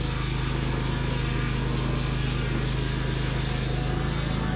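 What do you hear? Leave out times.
Lucas Mill 618 sawmill, driven by a Briggs & Stratton Vanguard 18 HP V-twin engine, running steadily at working speed while its circular blade saws through a lodgepole pine log.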